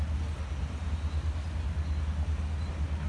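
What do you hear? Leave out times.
Passenger train cars rolling past with a steady low rumble, over the continuous rush of river rapids.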